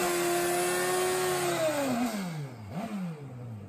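Turbocharged 1260 cc Kawasaki KZ J-model drag bike engine held at high revs through a burnout, then the throttle closes and the revs fall away. One short blip of the throttle comes about three seconds in, before it settles toward idle.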